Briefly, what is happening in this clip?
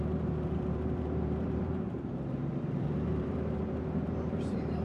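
Dump truck's diesel engine heard from inside the cab, running steadily while driving.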